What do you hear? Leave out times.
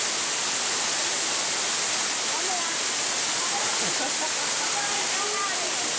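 Waterfall pouring into a rocky pool and shallow stream: a steady, unbroken rush of falling and running water.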